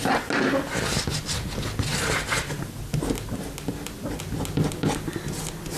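Rustling and light knocks of paper and cardboard being handled and pressed during glue-up, the sharpest knock about half a second in.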